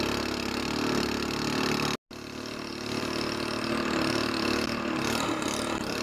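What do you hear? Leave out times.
Longtail mud motor's small single-cylinder air-cooled gas engine running steadily under way, fitted with an aftermarket SPS exhaust header, with water rushing past the hull.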